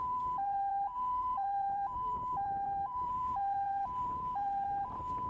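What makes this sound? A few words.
siren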